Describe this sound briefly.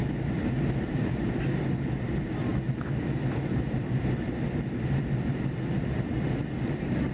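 Steady cabin noise of a McDonnell Douglas MD-88 climbing after takeoff, heard inside the cabin: the constant drone of its rear-mounted Pratt & Whitney JT8D turbofans and the rush of air, with a strong low hum.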